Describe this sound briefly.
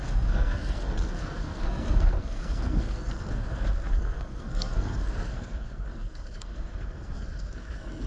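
Sea kayak paddling: paddle blades dipping and splashing and water washing along the hull, with wind buffeting the microphone in a low rumble.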